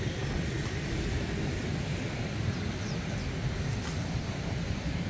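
Steady low rumble of road traffic, motorbikes and cars passing along a busy street.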